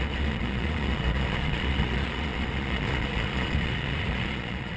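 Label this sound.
motorcycle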